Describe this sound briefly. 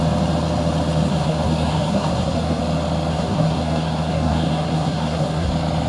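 Straight-piped six-cylinder diesel engine of a Ford TW-25 tractor running steadily under load, pulling a four-furrow Kverneland plough through the ground.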